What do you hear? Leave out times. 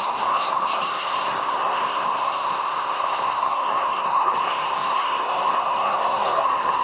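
Shop vacuum running.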